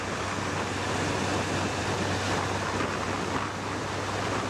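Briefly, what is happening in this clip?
Wind rush and road noise of a motorcycle riding at speed, over a low steady engine drone.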